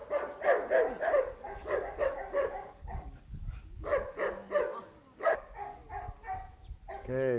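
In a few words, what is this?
dog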